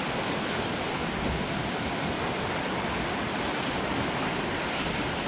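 Steady wind noise on the microphone over the wash of sea water around the boat.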